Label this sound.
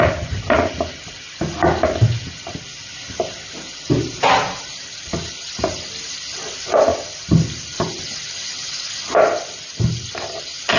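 kitchen sink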